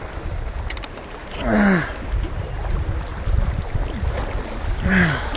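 Steady rush of a shallow mountain creek and the swish and splash of legs wading through it. Twice, about one and a half seconds in and again near the end, a person gives a short exclamation that falls in pitch, reacting to the icy water.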